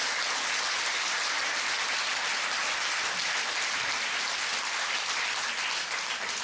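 Audience applauding after a reading, a steady wash of clapping that fades out near the end.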